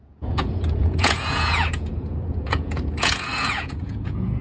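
Impact wrench firing in two short bursts, about a second apart from the start and again near three seconds, each with a falling whine, over a steady low hum with scattered clicks of tool handling.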